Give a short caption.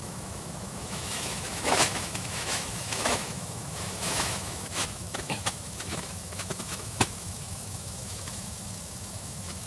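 Camping gear being handled inside a nylon dome tent.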